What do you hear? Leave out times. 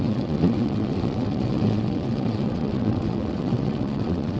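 Rain hitting a pickup truck's roof and windshield at highway speed, heard from inside the cab, over a steady hiss of tyres on wet pavement and a steady hum from the truck.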